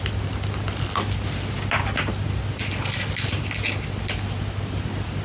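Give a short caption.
Small plastic clicks as a cap is pulled off a little plastic toy container.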